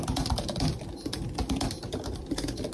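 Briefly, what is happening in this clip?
Fast touch-typing on an M1 MacBook Air's built-in scissor-switch keyboard: a continuous stream of soft, quiet key clicks.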